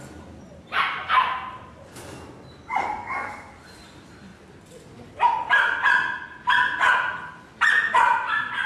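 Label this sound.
dog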